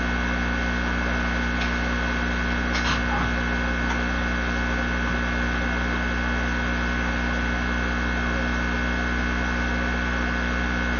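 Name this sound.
electrical hum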